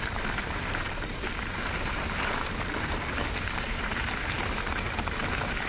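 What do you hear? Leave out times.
Mountain bike tyres rolling fast over a loose gravel track, a steady noise of stones under the tyres, with wind buffeting the camera microphone.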